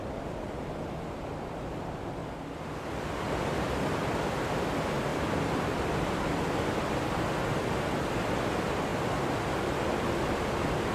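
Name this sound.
waterfall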